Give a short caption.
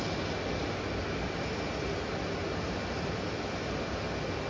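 Airbus Beluga XL's twin Rolls-Royce Trent 700 turbofans running with a steady roar.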